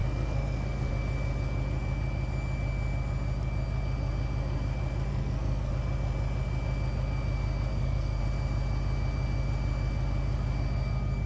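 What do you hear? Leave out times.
V8 engine fed by an Edelbrock 650 four-barrel carburetor, running steadily at a constant speed on the freshly worked-on carburetor. A thin, steady high-pitched tone runs alongside the engine note.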